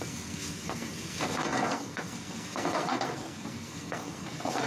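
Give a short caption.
Rice, chicken and ketchup sizzling in a nonstick frying pan while being quickly stir-fried and tossed with a wooden spatula: a steady sizzle.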